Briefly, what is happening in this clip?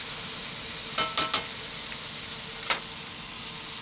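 Garlic, mushrooms, peppers and onion sizzling in bacon grease in a cast iron skillet: a steady high hiss that slowly grows quieter.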